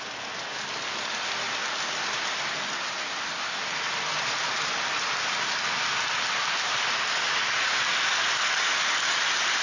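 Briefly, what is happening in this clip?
Lionel O-gauge Budd rail-diesel-car train running on three-rail track: the steady whir of its electric motors and the rattle of metal wheels on the rails.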